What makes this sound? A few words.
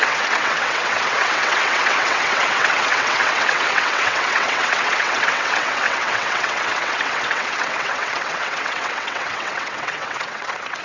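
applause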